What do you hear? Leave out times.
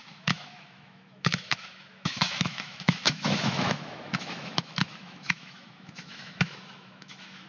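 Black-powder muskets of a reenactors' battle line firing many sharp shots at irregular intervals, with a cannon firing among them.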